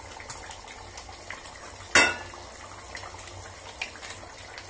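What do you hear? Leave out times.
Spinach gravy simmering and bubbling in a steel pot while paneer cubes are tipped in, with small scattered clinks of steel cookware.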